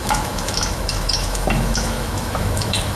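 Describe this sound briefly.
Garlic cloves frying in olive oil in a pan, with scattered light crackles and pops, while a wooden fork stirs them and clicks against the pan.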